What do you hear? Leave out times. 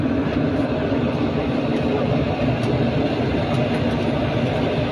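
Tourist road train running steadily, its engine drone and rolling noise heard from aboard one of its carriages.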